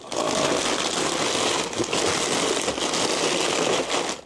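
Plastic packaging crinkling as a potted plant is unwrapped and handled, stopping shortly before the end.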